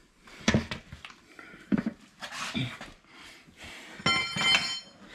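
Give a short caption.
Steel tyre levers clicking and scraping against a wheel rim and rim protectors as the bead of a stiff Dunlop race tyre is levered on by hand.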